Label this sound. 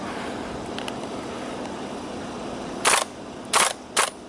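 airsoft rifle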